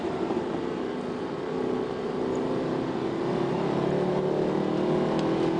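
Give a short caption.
Mercedes SLS AMG's naturally aspirated V8 running hard at track pace, heard from inside the cabin, its pitch rising and falling through acceleration, braking and gear changes.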